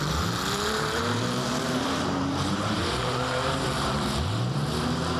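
Compact demolition derby car's engine revving hard, heard from inside the car: the pitch repeatedly climbs and drops back, several times over, as the car drives and reverses through the mud.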